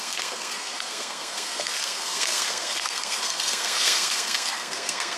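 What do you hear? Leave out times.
Dry leaf litter rustling and crackling, with scattered small clicks over a steady outdoor hiss.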